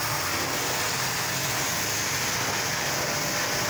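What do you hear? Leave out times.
High-pressure water jet from a small plunger-pump pressure washer spraying a motorcycle's engine and exhaust: a steady hiss of spray over the hum of the running pump.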